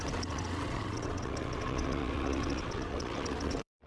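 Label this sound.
vehicle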